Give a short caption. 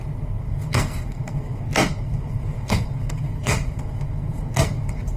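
Sports cards in hard plastic holders set down one at a time on a tabletop.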